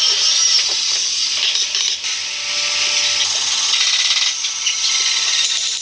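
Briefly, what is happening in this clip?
Wooden parts being handled and fitted together, with light knocks and clicks over a steady hiss.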